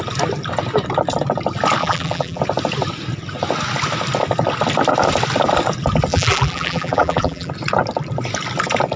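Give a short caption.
Lake water splashing, sloshing and dripping as a long-handled scoop net is dipped and lifted through a fish-cage net beside a wooden boat, scooping out small bait fish. The splashes come irregularly, with a few louder ones.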